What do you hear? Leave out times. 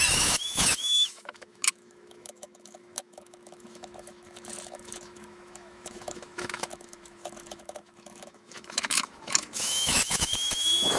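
High-speed rotary tool with an abrasive cutoff wheel grinding into a chainsaw's steel muffler cap to enlarge its exhaust ports. It gives a high-pitched whine over a grinding rasp, in several bursts broken by sudden stops, with a quieter spell early on.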